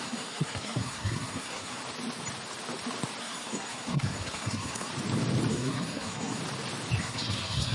Thunderstorm in May, 2022
A nice storm in upstate New York (Danby). Some birds can be heard chipping in the background. Along with some unfortunate wind. No cars or human sounds can be heard.
storm, thunder, birds, rain, spring, birdsong, weather, thunderstorm, nature, raindrops, field-recording